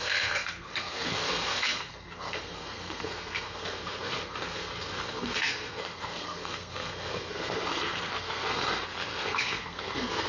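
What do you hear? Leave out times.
Plastic shopping bag and plastic wrapping rustling and crinkling steadily as items are handled and unwrapped.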